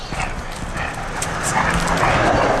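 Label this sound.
puppy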